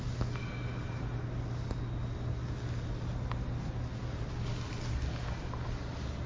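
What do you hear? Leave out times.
Steady low hum under faint background noise, with a few light clicks.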